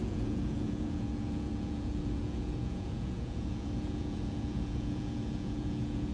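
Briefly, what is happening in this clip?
Cabin noise of an Airbus A350 on its takeoff roll and lift-off: its Rolls-Royce Trent XWB engines at takeoff thrust over a steady low rumble.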